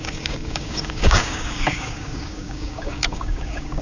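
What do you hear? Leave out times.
A buzzbait being cast and retrieved across the water surface on a baitcasting reel, the blade churning the surface, with a few sharp clicks along the way.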